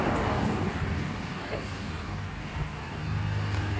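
A motor engine running with a steady low hum that grows louder over the last second or so.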